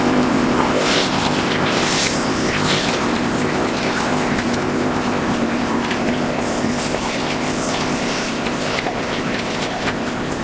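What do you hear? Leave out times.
Steady rush of river current, with a few brief splashes of a hooked salmon thrashing at the surface.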